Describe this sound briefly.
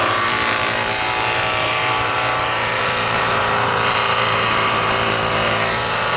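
Cordless impact driver hammering continuously as it runs a self-tapping bolt through the air-spring bracket into the truck frame.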